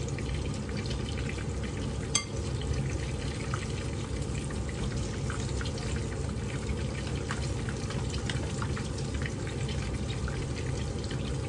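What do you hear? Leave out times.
Breadcrumbed Korean corn dogs on wooden skewers sizzling steadily as they shallow-fry in hot oil in a frying pan, with a constant fine crackle and a few sharper pops.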